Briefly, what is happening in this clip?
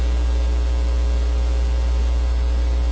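Steady low electrical hum, like mains hum, with faint steady overtones and nothing else sounding.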